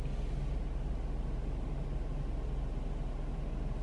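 A car engine running with a steady low rumble, heard from inside the cabin.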